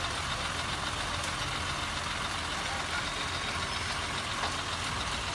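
Heavy vehicle's diesel engine running steadily, a low even rumble with no change in speed.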